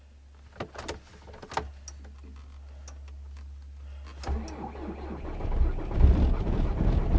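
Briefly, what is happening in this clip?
VW Caddy Life TDI diesel engine cold-starting at about −17 °C on a freshly charged battery. A few clicks come first.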